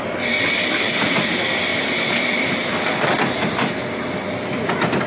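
A steady hiss of compressed air from a 189-series electric train, starting about half a second in and slowly easing off: the air brakes releasing as the train sets off. A couple of sharp clicks come about three seconds in.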